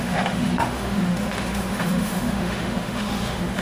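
Hand-stitching handling noise as a thread is fastened off in a paper book: a sharp tap right at the start and another just under a second in, then faint scratchy rustles of thread and paper. A steady low hum runs underneath.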